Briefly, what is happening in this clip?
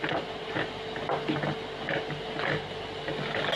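Irregular light clicks and taps as leaf-wrapped packets are handled and set down on a steel plate.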